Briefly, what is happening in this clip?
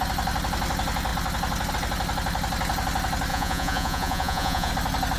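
Single-cylinder diesel engine of a small hydraulic water-well drilling rig running steadily with a fast, even firing beat.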